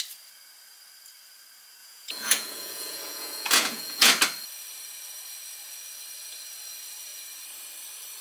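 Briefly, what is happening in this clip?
Kitchen cooking sounds at a gas stove: a string of clatters, pours and rustles as broth and ground dried shrimp go into a pot.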